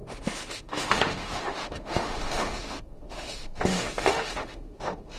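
Paper rustling and crinkling as the pages of a plastic model kit's instruction booklet are handled and turned.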